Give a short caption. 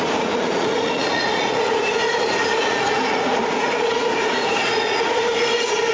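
Freight train of enclosed autorack cars rolling past at close range: a loud, steady rumble of steel wheels on rail. Under it runs a constant hum, with faint high ringing tones that waver and come and go.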